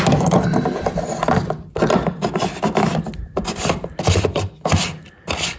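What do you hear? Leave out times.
Plastic drain-pump filter of a front-loading washing machine being screwed back into its housing by hand.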